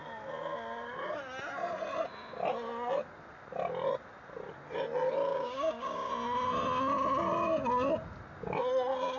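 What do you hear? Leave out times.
Animals calling over and over in short, pitched calls that rise and fall, coming in clusters with brief pauses between them.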